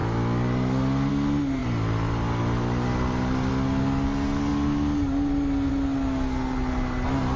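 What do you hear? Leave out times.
Motorcycle with a modified exhaust accelerating.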